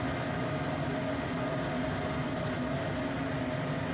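Steady mechanical hum of running fans: a low drone with a faint steady whine over it.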